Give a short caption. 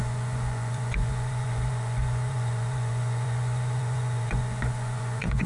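Computer keyboard keys and clicks tapped in short scattered groups, as copy-and-paste shortcuts are used, over a steady low electrical hum.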